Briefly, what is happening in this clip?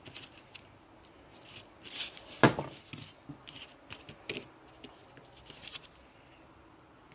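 Hands handling small orange polyurethane suspension bushes and their metal inserts on a cardboard-covered workbench: light rustles and small clicks.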